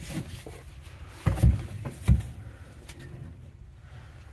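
A corroded old battery cable being pulled out and handled against the steel of a battery compartment: a faint rustle, then two dull knocks about a second and a half and two seconds in.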